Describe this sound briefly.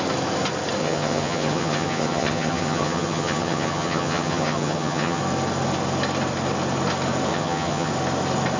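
Minneapolis-Moline corn sheller running steadily, belt-driven by an Allis-Chalmers WD45 tractor. It makes a continuous mechanical din of shelling rolls and blower fan, with ears and cobs rattling through, over the tractor engine working under load.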